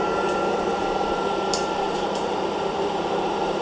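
Hot-air electric popcorn popper's fan blowing steadily, with a low hum in it. Three short faint clicks come through, about half a second, a second and three quarters, and two and a half seconds in, as the first kernels start to pop.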